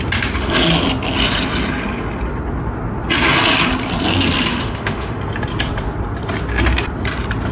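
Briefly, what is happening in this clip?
Small die-cast toy cars and a plastic toy car-carrier truck being handled on a wooden table.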